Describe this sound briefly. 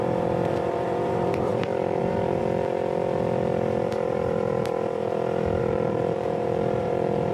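Parallel-twin sport bike engine cruising on the road.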